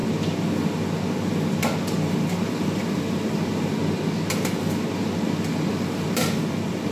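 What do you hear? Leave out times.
Metal skimmer clinking against the rim of a pot while fritters are lifted out of frying oil: a scatter of sharp metallic clinks.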